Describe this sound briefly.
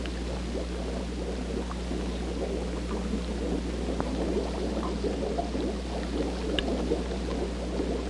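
Running, gurgling water in a cave, growing gradually louder, over a steady low hum.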